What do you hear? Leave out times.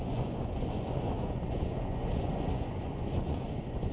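Honda VFR800X Crossrunner's V4 engine running steadily at road speed, mixed with heavy wind noise rushing over the microphone.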